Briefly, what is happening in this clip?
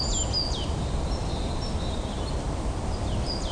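Small birds chirping.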